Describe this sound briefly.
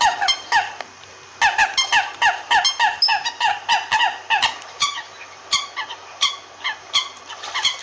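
American coots calling.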